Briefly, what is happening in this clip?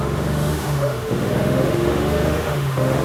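A BMW 325iS straight-six engine running steadily at idle as it is prepped for spinning. Voices are heard over it.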